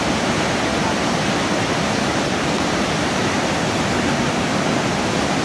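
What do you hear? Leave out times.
Rushing white water from river rapids and a waterfall, a steady, even rush that does not change.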